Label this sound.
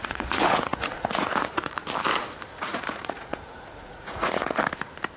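footsteps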